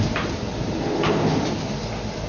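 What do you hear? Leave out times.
Raw broiler chicken being cut by hand on a bonti, a floor-mounted curved blade: quiet slicing and handling of the meat with a few sharp clicks.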